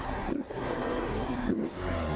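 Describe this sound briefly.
Dirt bike engine revving hard off-road, its pitch rising and falling again and again as the throttle is opened and closed, heard close up from the bike.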